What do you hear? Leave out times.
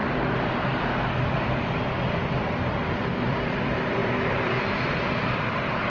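Boeing 747-400F freighter's four jet engines at takeoff thrust during the takeoff roll.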